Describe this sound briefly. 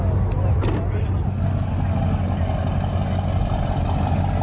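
Engine of a heavily lifted Chevrolet pickup truck running as the truck moves off slowly.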